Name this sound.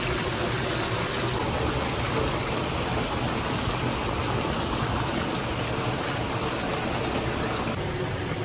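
water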